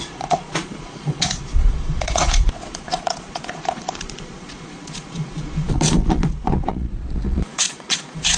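Irregular small clicks and knocks of a black plastic Jabsco bilge check valve being pressed back together and its screws driven with a screwdriver, parts and tools tapping against each other.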